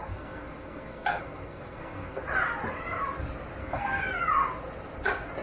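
A cat meowing twice, each call sliding down in pitch, with two sharp clicks, one before the first meow and one after the second.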